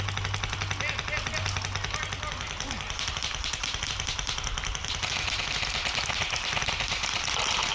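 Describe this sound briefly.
Airsoft electric guns (AEGs) firing in rapid, rattling bursts during a game, with faint voices.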